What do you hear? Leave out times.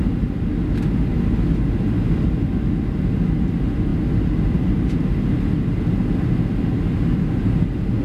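Steady cabin noise inside a Boeing 737-300 descending toward landing: its CFM56-3 turbofan engines and the airflow past the fuselage make an even, low rumble.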